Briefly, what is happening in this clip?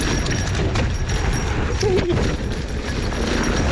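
Mountain bike descending fast on a dirt singletrack: steady wind rush on the microphone and tyre noise on dirt, with constant irregular rattling and clatter from the bike over bumps.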